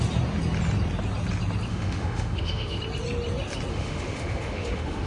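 Outdoor ambience: a low steady rumble, with a bird trilling faintly about two and a half seconds in.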